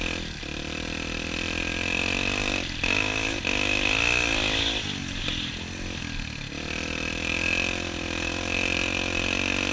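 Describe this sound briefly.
Dirt bike engines running under way, the nearest one's pitch rising and falling again and again with throttle and gear changes.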